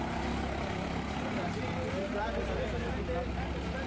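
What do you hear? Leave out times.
A motor vehicle engine running steadily with an even low hum, under people talking close by.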